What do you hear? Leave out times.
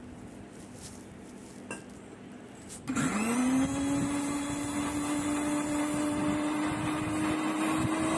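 Electric mixer grinder (mixie) grinding grated coconut and fennel seeds into a paste.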